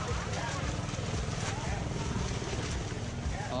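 Several people talking in the background over a steady low rumble and noise. A man's voice comes in clearly near the end.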